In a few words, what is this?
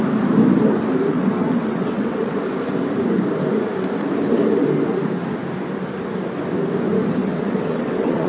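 bird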